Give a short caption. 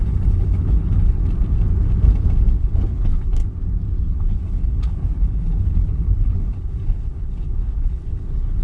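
Car heard from inside the cabin while driving: a steady low rumble of engine and tyre noise, with a few light knocks.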